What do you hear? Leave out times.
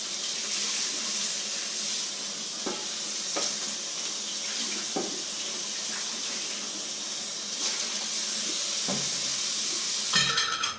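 Kitchen tap running into the sink while a frying pan is rinsed under it, with a few knocks of the pan against the sink.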